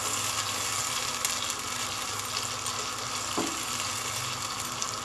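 Ghee sizzling as ginger-garlic paste and ground onion fry in a nonstick pot, stirred with a silicone spatula. The sizzle is steady, with a brief scrape of the spatula about three and a half seconds in.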